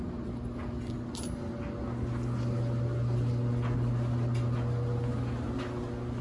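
A steady low hum, louder in the middle, with a few light metallic clinks from spark plugs handled in the hand.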